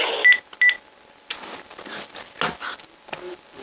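Cordless phone handset giving two short beeps as the call is hung up, followed a couple of seconds later by a single sharp click.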